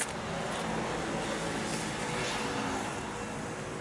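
Steady road traffic noise from passing vehicles, a little louder in the middle.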